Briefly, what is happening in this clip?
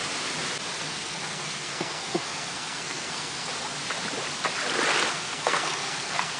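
Mountain stream rushing steadily over rocks.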